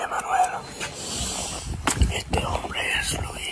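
A man's voice speaking softly and indistinctly right at the phone's microphone, with a few short knocks of the phone being handled.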